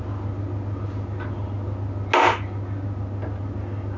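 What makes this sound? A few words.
knife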